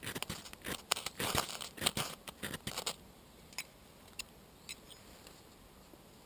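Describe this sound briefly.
Ferro rod scraped hard with a striker in quick, uneven strokes, throwing sparks into tinder to light a fire.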